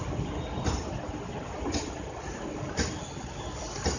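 Sharp metallic clicks about once a second, from a copper toe ring being shaped by hand, over a steady low background rumble.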